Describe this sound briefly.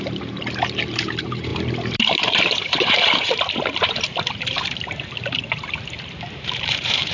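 A mass of catfish thrashing at the water's surface.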